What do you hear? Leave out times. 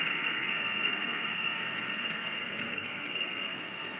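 Model train, a green BR Class 35 Hymek diesel locomotive hauling wagons, running past with a steady high whine and hiss that fades gradually as the train moves away.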